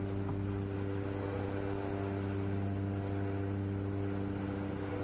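Propeller aircraft in flight, its engines droning steadily: a low hum with several steady tones stacked above it.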